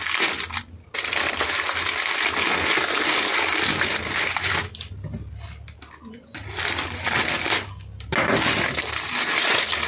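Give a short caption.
Plastic courier mailer bag crinkling and rustling as it is handled and torn open by hand, with sharp crackles and a couple of short pauses.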